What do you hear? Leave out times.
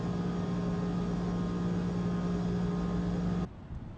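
Carrier floor-standing air conditioner/heater running.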